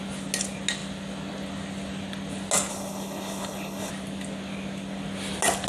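A metal spoon clinking against a stainless steel bowl as tzatziki is spooned out into small bowls. There are a few sharp clinks: two light ones about half a second in, a louder one near the middle, and a quick louder pair near the end.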